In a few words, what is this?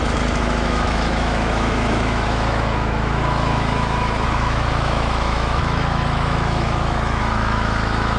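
lawn mower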